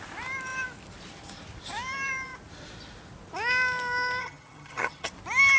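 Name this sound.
cat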